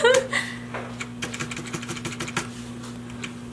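A short laugh, then typing on a computer keyboard: a quick, uneven run of key clicks, over a steady low electrical hum.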